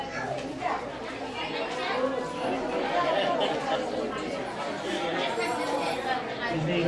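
Indistinct chatter of many people talking over one another in a large room, with no single voice standing out.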